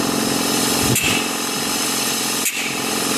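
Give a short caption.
Micro-particle high-pressure essence-injection head of a facial machine running.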